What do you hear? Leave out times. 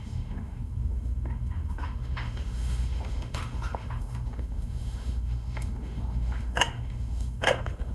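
Close-miked chewing and small clicks and scrapes of a knife and fork on a plate, over a steady low room hum.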